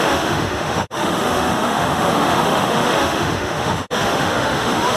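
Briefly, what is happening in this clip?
Shallow surf washing in and out over sand.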